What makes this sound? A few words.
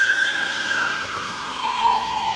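siren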